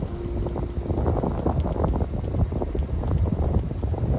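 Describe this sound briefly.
Wind buffeting the microphone in gusts, over a steady low rumble of travel at road speed.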